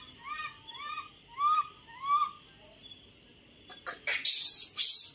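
Newborn monkey giving a run of short, rising-and-falling calls, about two a second, then three loud harsh bursts of noise near the end.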